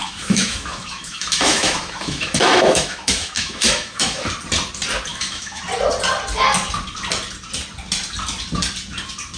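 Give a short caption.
A dog nosing through cardboard boxes stuffed with paper: irregular rustling and scuffing of cardboard and paper, broken by several sharp knocks as the boxes are bumped.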